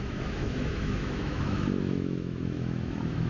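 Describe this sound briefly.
City street traffic, mostly motorcycles and cars passing close by. Their engine notes slide in pitch as each one goes by.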